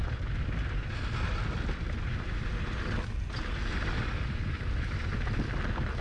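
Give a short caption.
Wind buffeting a camera microphone on a fast mountain-bike descent, a steady low rumble, with the tyres running over a beat-up, rocky dirt trail and frequent short knocks and rattles from the bumps.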